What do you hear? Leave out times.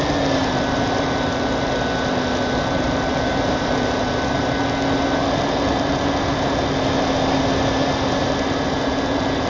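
Twin motors and propellers of an FPV model airplane, heard from the onboard camera.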